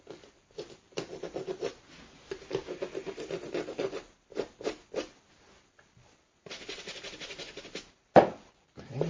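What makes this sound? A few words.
scrubbing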